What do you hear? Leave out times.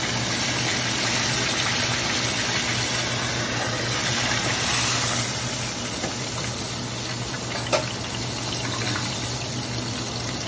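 Battered food sizzling in hot oil in a Cuisinart electric deep fryer, a dense steady hiss over a low steady hum.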